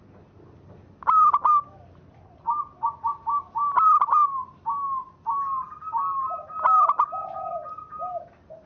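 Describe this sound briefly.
Zebra doves (local perkutut) cooing.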